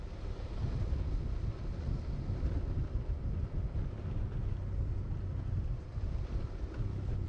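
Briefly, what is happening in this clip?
Wind buffeting the microphone of a camera moving along at skating speed: a loud, steady, gusting low rumble with a fainter hiss over it.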